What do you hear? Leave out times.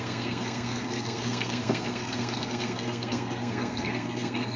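Burgers sizzling in a frying pan on a stove.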